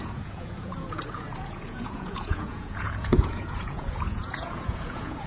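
Kayak paddles dipping and splashing as a plastic sit-on-top kayak is paddled across calm water, with a few light knocks, the loudest about three seconds in.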